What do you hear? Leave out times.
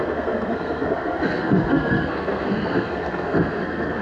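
Shallow creek water rushing and burbling over rocks, a steady wash of water noise.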